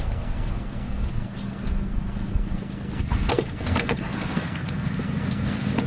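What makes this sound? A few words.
engine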